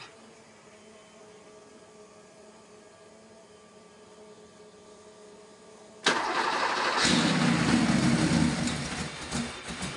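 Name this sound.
car engine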